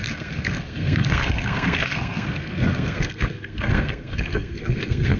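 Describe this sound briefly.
Wind buffeting a board-mounted action camera while water sprays and splashes against it as a kiteboard skims across the water. The rush is uneven, with many sudden peaks.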